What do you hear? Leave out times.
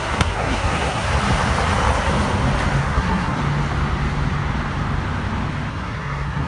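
Wind rumbling on the phone's microphone over road traffic.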